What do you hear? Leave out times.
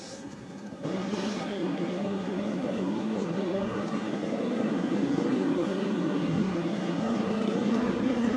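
Vehicle engine running under load, heard from inside the cabin while driving.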